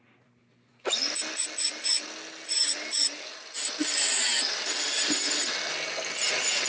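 Angle grinder disc grinding the steel end of a threaded rod. There are several short touches, then a longer continuous grind that stops abruptly.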